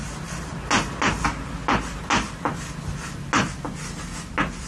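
Chalk writing on a blackboard: about nine short, sharp taps and strokes at irregular intervals.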